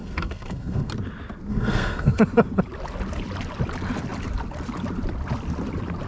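Wind buffeting the microphone and water moving against a plastic fishing kayak, with a few sharp knocks about two and a half seconds in.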